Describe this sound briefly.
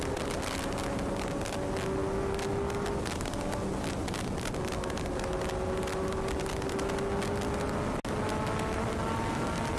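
Kawasaki Z900's inline-four engine pulling hard at high speed.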